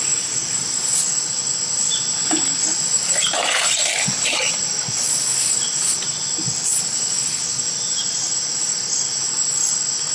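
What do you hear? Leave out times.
Steady high-pitched drone of an insect chorus with a thin constant whine on top.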